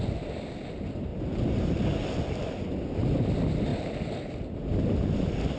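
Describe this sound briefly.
Wind buffeting a skier's body-worn camera microphone at speed, mixed with ski edges scraping on hard-packed glacier snow.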